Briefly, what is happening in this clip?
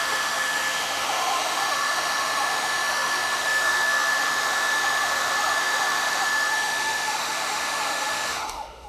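Handheld hair dryer blowing steadily with a constant high whine over its airflow noise, drying fresh paint on a plaster frame.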